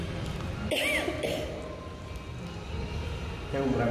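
A person coughing: a sudden loud burst about a second in, with a second short one half a second later. Voices pick up near the end.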